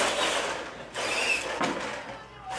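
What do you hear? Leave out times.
Radio-controlled monster trucks racing, their small electric motors whining up and down in pitch with the throttle. Tyres scrub on the floor, and there are several short knocks from the trucks hitting and landing off ramps.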